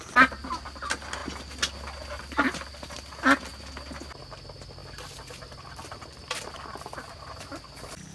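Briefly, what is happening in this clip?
Muscovy ducks giving short calls.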